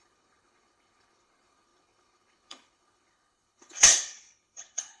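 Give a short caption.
Metal cookware and utensils clanking.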